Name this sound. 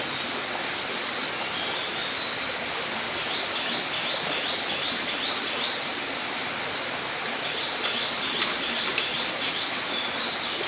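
ambience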